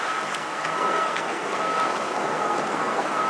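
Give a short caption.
Steady rush of river water and wind, with a thin, steady high tone that drops out now and then.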